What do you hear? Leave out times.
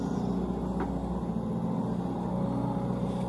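Sumitomo SH130LF excavator's diesel engine running steadily while the boom and bucket work, digging a trench in soft soil, with a few faint clicks.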